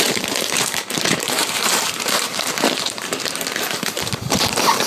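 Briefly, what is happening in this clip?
Clear plastic wrapper of a packaged sandwich crinkling as it is handled and pulled open by hand, with many sharp crackles one after another.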